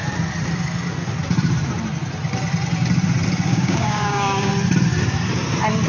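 Street traffic dominated by motorcycle engines running and passing, a steady low engine drone.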